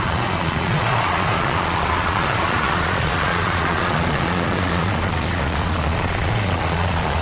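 Twin Pratt & Whitney F100 turbofans of an F-15 in afterburner on the takeoff roll: a steady jet roar.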